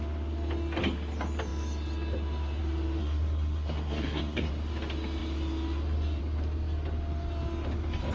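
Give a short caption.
Kobelco SK160 excavator's diesel engine running steadily under work, with scattered knocks and scrapes as the bucket breaks up a frozen pile of dirt, about half a dozen of them sharper than the rest.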